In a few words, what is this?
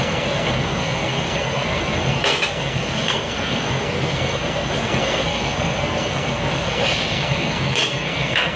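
cooking pot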